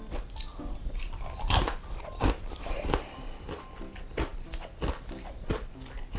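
Close-miked crunching and chewing of crispy deep-fried chicken skin, with sharp, irregular crunches spread through the chewing. The loudest come about one and a half seconds in and again just under two and a half seconds in.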